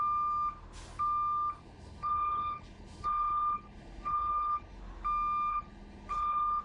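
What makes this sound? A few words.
backup alarm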